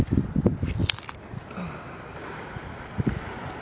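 Wind buffeting the microphone, with a cluster of short knocks and rustles in the first second or so and a single knock about three seconds in.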